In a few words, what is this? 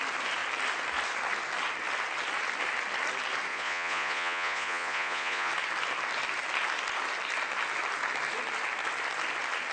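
audience applause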